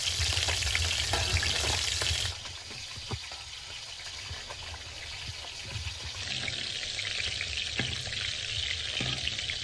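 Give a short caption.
Beef brain pieces deep-frying in a pan of hot oil: a steady sizzle, with a few light taps of a metal spatula as the pieces are turned.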